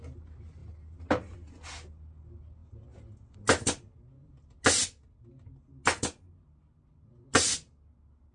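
Pneumatic staple gun firing staples to fasten the vinyl upholstery cover onto the seat. There are seven sharp shots, some with a short hiss of air; two come in quick pairs, and the first is softer.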